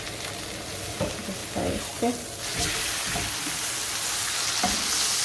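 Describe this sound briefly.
A sauce-dipped corn tortilla frying in hot oil in a skillet, with a steady sizzle.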